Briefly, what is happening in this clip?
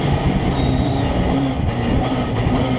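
Race pickup truck's engine heard onboard at racing speed, its pitch climbing and falling several times as it accelerates, lifts off and changes gear through the corners, over wind and road noise.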